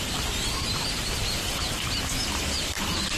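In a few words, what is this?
outdoor ambience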